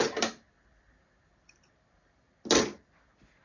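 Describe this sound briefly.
Three brief rustles of hands handling sewing thread and a needle over fabric, with quiet in between.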